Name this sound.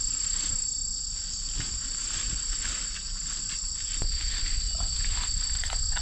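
insects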